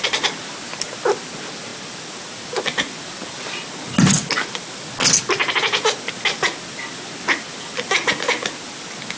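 Cat making dolphin-like clicking chirps at a laser pointer's dot: quick runs of several short clicks each, repeated every second or two, with one louder, fuller call a little past four seconds in.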